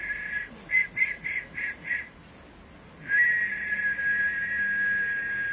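A high, whistle-like tone: about five short pulses in quick succession, a pause, then one long steady tone, with a second, slightly higher tone sounding above it.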